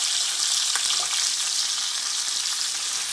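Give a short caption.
Venison shanks sizzling as they brown in hot bacon fat in a cast iron Dutch oven over medium heat: a steady frying hiss.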